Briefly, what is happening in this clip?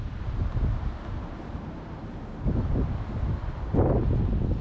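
Wind buffeting the microphone in uneven gusts, heavy low rumble rising and falling, over the sound of cars on the street alongside.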